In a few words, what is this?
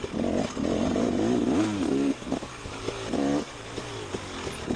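dirt bike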